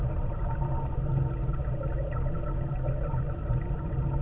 Mizarai, Lithuania, dam railing
Raings of small dam. Geophones contact recording
Alytaus apskritis, Lietuva, 8 September, 19:50